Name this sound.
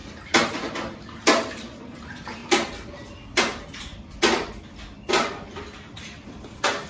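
water splashing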